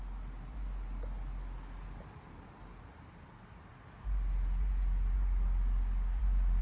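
Wind buffeting a phone's microphone: a low rumble coming in two gusts, the second, starting about four and a half seconds in, the louder.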